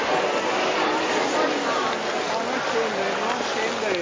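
Indistinct chatter of many people talking at once over a steady background hiss, with no single voice standing out.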